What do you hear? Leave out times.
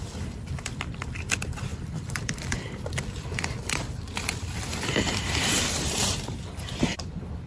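Hand pruning shears cutting celery stalks at the base: a series of sharp clicks and snaps.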